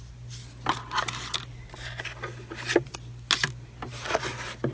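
Packaging being handled: a few light clicks and scrapes as a card luggage tag and the cardboard box are moved, over a steady low hum.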